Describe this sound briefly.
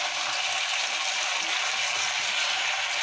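Chicken, vegetables and boiled spaghetti sizzling in a hot frying pan while being stirred and tossed with a slotted spatula.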